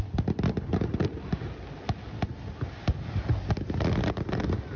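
Fireworks going off close by: a dense, irregular run of sharp bangs and crackles, several a second.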